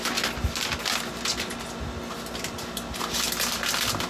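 Crinkly rustling of the thin protective paper wrap being peeled off a new iMac. The rustles come and go, loudest near the start and again near the end.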